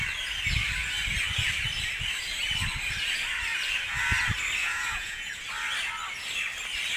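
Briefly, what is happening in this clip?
Predawn chorus of a mixed flock of birds roosting in a large tree: a dense, unbroken mass of overlapping chirps and calls.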